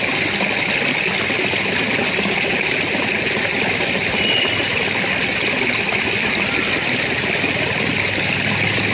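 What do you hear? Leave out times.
Steady, even outdoor hiss with no distinct events beyond a couple of faint ticks.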